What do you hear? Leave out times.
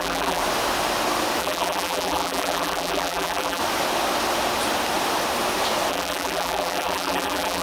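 Steady rush of running water in an aquarium system, even and unchanging.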